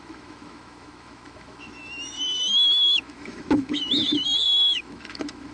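Bald eagle at the nest giving two high, whining calls, each about a second long and slightly rising, with a single sharp knock between them that is the loudest sound.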